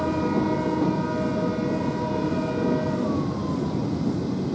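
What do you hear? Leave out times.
Freight train of empty flatcars rolling past.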